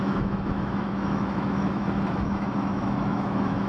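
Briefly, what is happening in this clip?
Heavy diesel engines of a Volvo EC950F excavator and Volvo A60H articulated dump truck running steadily under load while the excavator digs and loads.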